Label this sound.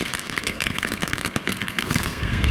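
firework fountain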